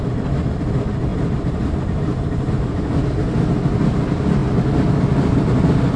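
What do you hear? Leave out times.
A 1905 Lima Shay geared steam locomotive, No. 5, chugging along under steam, heard close up.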